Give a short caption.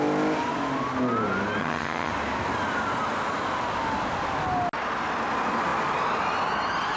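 Police vehicle sirens switching between a fast yelp and slow rising-and-falling wail sweeps.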